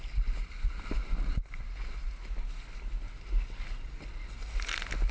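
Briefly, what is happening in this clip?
Water rushing and sloshing over a wet vinyl water slide, heard from a camera riding down it at water level, with a constant low rumble and a few sharp knocks.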